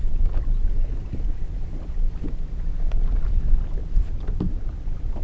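Wind rumbling on the microphone and water slapping against a bass boat's hull, with scattered small clicks and knocks. A faint steady hum comes in about one and a half seconds in and fades out a second or so later.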